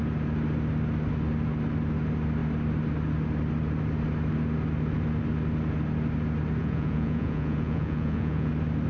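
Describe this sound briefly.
Car driving on a highway, heard from inside the cabin: a steady, unchanging drone of engine and tyre noise with a low hum.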